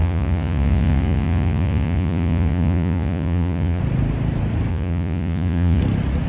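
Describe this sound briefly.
Steady city street noise: a low rumble of road traffic.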